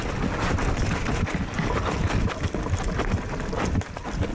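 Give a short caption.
E-mountain bike riding downhill on a forest single trail: a continuous rattling of the bike and its tyres over dirt, roots and leaves.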